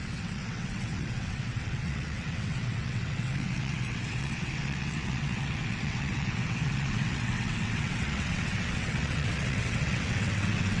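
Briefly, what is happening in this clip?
A septic-tank vacuum truck's engine runs steadily with a low hum and a hiss above it, growing slightly louder.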